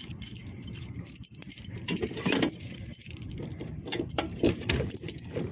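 A bunch of keys jangling on a keyring, with a run of small clicks and knocks.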